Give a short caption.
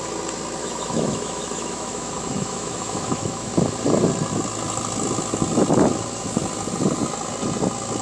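JCB 3DX backhoe loader's diesel engine running steadily as the machine drives and turns on the dirt.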